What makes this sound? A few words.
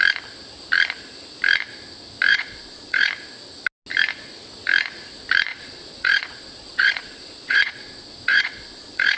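toucan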